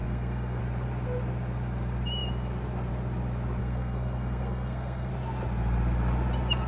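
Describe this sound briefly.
John Deere 450B crawler bulldozer's engine running steadily while it pushes out brush and small stumps.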